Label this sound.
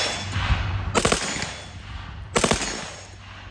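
submachine gun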